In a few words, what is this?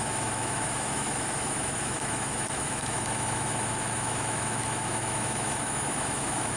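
motor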